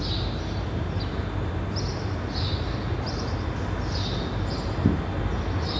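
A small bird chirping, with short high chirps repeated irregularly about once a second over a steady low hum.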